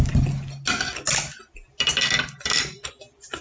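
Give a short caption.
Eating sounds: chewing and mouth noises with chopsticks clicking against a small bowl, in short bursts separated by pauses.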